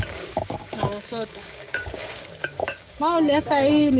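A wooden spoon stirring chicken in a metal cooking pot, with scattered knocks and scrapes against the pot. About three seconds in, a person's voice starts up and is louder than the stirring.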